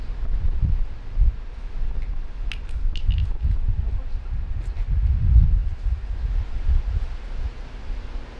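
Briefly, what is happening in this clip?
Gusty wind buffeting the microphone in uneven low rumbles, with the surrounding trees rustling.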